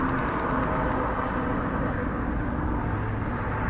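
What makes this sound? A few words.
ambient noise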